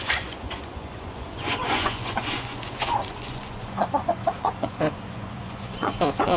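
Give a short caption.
Hens clucking as they peck and scratch for food.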